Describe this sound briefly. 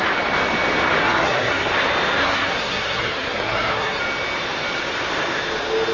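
Airbus A330-343 jet airliner with Rolls-Royce Trent 700 engines landing and rolling out along the runway.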